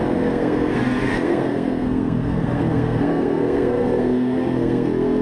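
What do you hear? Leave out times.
A 125cc pit bike engine running under way, its pitch rising and falling again and again as it revs up and eases off.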